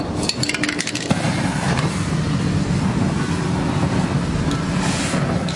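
A spray paint can is rattled briefly, then a steady roaring hiss follows as its aerosol spray is lit and burns as a flame across the wet paint.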